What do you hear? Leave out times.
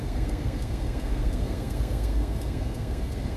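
Car driving along the road: a steady low rumble of engine and tyres, with a few faint clicks.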